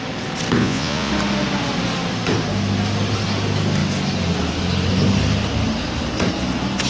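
A steady low engine hum that eases off near the end, with three short sharp knocks a couple of seconds apart.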